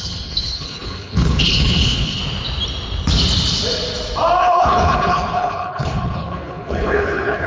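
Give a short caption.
Basketball bouncing and thudding on a hardwood gym floor during a game, with repeated sharp impacts, amid players' voices and the echo of a large sports hall.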